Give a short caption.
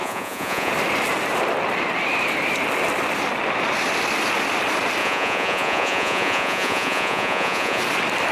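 Wind rushing over the camera's microphone and skis running on packed snow as a skier speeds down a groomed piste.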